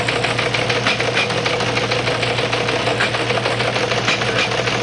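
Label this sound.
machine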